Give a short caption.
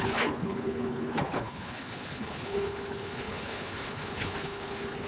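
Industrial paper guillotine cutter at work.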